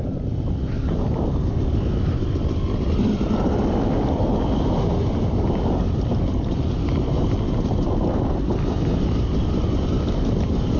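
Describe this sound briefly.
Yamaha YZ250 two-stroke dirt bike engine being ridden hard.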